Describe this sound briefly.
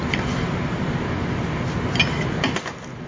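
Knife cutting a tomato on a ceramic plate.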